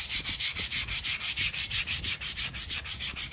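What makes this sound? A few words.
scrubbing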